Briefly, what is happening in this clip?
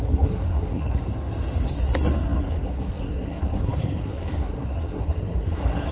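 E231-series electric commuter train running on the rails, heard from inside the driver's cab: a steady low rumble of wheels on track.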